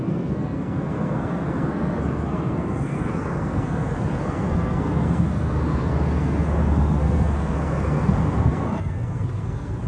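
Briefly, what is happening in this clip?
Freight trains approaching on an electrified main line, heard as a steady rumble and hum.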